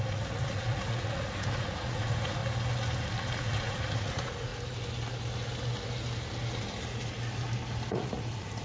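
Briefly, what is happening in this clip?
Minced chicken and chorizo tomato sauce sizzling and simmering in a stainless steel pan, stirred with a slotted spoon that taps the pan a few times. A steady low hum runs underneath.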